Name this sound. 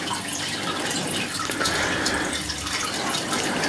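fish tank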